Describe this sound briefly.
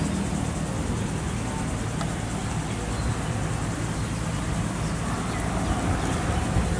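Outdoor ambience of a steady low rumble.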